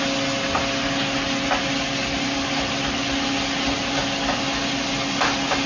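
Shrimp, onion and celery frying in oil in a pan: a steady sizzle over a steady low hum, with a few light knocks of a wooden spoon on the pan as it is stirred, the loudest about five seconds in.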